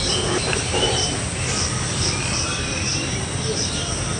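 Background of high chirping: a short chirp repeating regularly under a steady high hiss, with a few faint bird calls.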